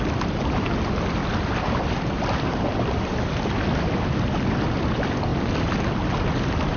Sound tide, Small pier, sound of the waves
Zoom H2n MS+XY